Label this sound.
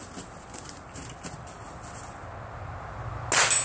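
rifle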